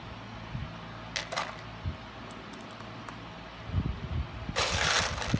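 Handling sounds of hands working with beads and paper: soft low knocks, a brief rustle about a second in, and a louder rustle lasting about a second near four and a half seconds in.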